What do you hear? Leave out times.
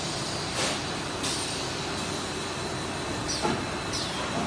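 JWZ-BM 12D extrusion blow molding machine running while producing 10-litre jerrycans. A steady hum with a faint high whine is broken by compressed-air hisses and clicks as its pneumatics fire.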